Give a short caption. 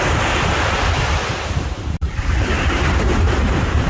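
Small ocean waves breaking and washing up the beach, with wind rumbling on the microphone.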